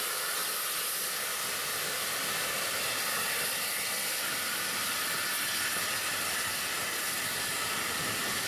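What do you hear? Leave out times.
Steam locomotive No. 4 Loch, a Beyer Peacock 2-4-0 tank engine, with steam hissing loudly and steadily.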